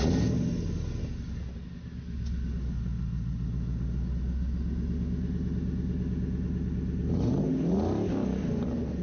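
A car engine running steadily at idle with a deep, even note, revved up and back down once near the end.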